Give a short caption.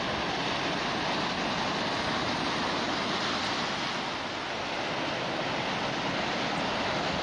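Rough sea surf breaking and washing over rocks and a pebble shore, a steady rushing of water.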